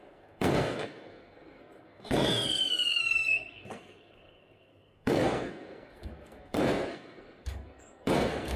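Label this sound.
fireworks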